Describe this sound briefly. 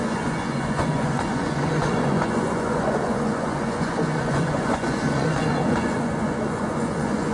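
A long passenger train passing slowly, its wheels clicking over rail joints, with a low hum that swells and fades as the carriages go by.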